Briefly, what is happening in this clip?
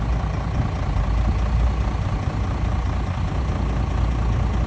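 Diesel dump truck engines running steadily, with a few short air-brake hisses.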